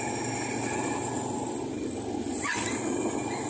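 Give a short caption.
Steady running noise of a small vehicle on the move: engine and road rumble.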